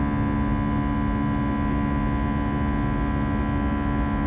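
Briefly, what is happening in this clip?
Airbus A320 passenger cabin in flight: the jet engines' steady drone, a deep rumble with several steady humming tones above it.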